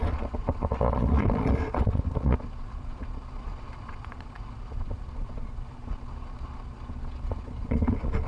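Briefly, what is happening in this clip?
Irregular knocks and taps from footsteps and handling as the camera is carried through the storm, coming in two spells.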